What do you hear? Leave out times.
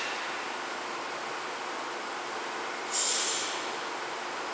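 Steady rushing background noise of a large hall.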